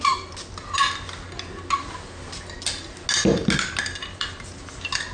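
Small metal tasting spoon clinking against glassware: a few light, separate clinks, with one louder knock about three and a half seconds in.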